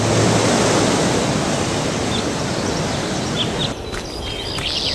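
Steady hiss of rain falling on foliage. About four seconds in it cuts off sharply to a quieter outdoor background with small birds chirping.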